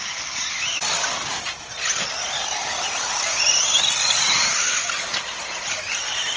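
Radio-controlled off-road buggies racing, their small motors whining high and repeatedly rising in pitch as they accelerate out of corners.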